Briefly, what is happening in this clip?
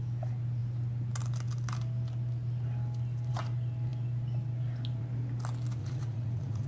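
A baby gnawing and munching on a Happy Baby Gentle Teething Wafer.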